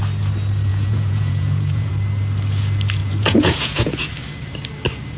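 A cat purring steadily close up, broken about three seconds in by a short, loud cat cry, then a few soft rustles and clicks.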